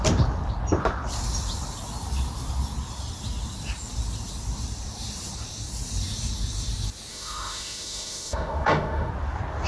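Aerosol can of STP engine degreaser hissing as it is sprayed over an engine, a steady faint hiss that starts about a second in and cuts off abruptly near the end.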